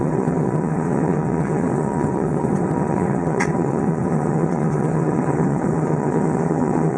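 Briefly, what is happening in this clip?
Cabin noise of an ATR 72 twin turboprop on final approach: the engines and propellers drone steadily, with a few steady tones over the rushing noise.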